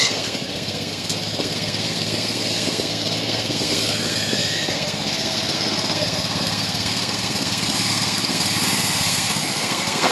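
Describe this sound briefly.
A WOLF-Garten Cart OHV 2 ride-on mower's small OHV petrol engine runs steadily as the mower drives closer, growing steadily louder.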